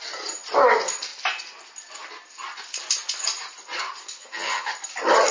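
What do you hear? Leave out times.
Dogs playing rough: several loud bursts of barking and yipping, with quieter scuffling noises between them.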